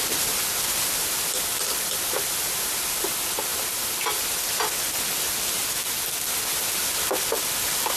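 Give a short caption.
Sliced mushrooms sizzling steadily in oil in a nonstick frying pan, with scattered clicks and taps from the pan and utensils.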